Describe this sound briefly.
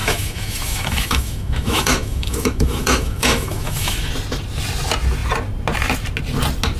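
Cardstock being handled and creased with a bone folder on a tabletop: paper rubbing and scraping.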